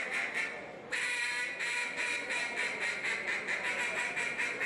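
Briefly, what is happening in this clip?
Hand-blown duck call sounding a rapid, unbroken run of quacks in a contest calling routine.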